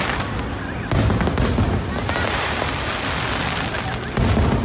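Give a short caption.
Aerial fireworks display.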